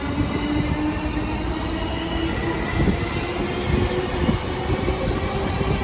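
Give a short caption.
JR Keiyo Line electric train pulling out of the station, its traction motors giving a whine that climbs steadily in pitch as it accelerates, over the rumble of wheels on the rails.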